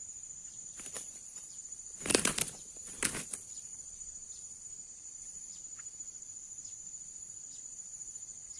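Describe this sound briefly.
Red junglefowl roosters' wings flapping in a few short bursts.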